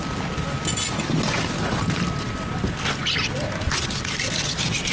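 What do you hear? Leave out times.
Scattered knocks and scrapes of a large knife cutting through a giant ocean sunfish's thick flesh on a wet wooden board, at uneven intervals over steady background noise.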